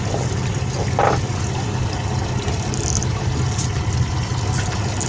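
Boat engine idling steadily, with a brief knock about a second in.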